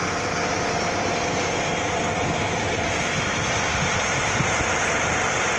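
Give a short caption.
Diesel engine of a Greyhound intercity coach running close by, a steady noise with a little low rumbling late on.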